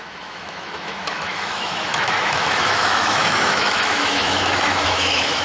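OO gauge model train running past close by on its track, the wheels rumbling with scattered clicks, getting louder over the first two seconds as it approaches and then holding steady, with a low hum under it.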